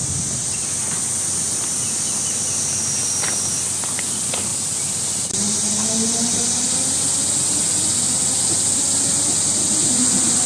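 Cicadas singing in a dense, steady high-pitched chorus, which gets louder about halfway through.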